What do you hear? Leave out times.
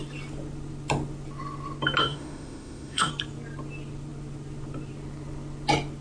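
Mostly near silence over a faint steady hum, broken by a dozen or so small, sharp clicks and taps from handling a glass volumetric pipette in a beaker while it is filled with solution.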